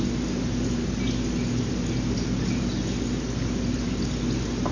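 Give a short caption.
Lush Rose Bombshell bath bomb dissolving in a tub of bath water: a steady bubbling that sounds kind of like a fountain.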